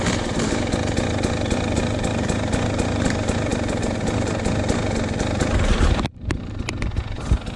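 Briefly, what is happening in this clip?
KTM 300 two-stroke dirt bike engine running at idle.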